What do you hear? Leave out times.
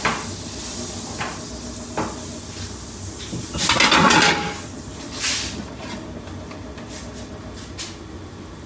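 Kitchen handling sounds: scattered knocks and clacks of cupboard doors and utensils.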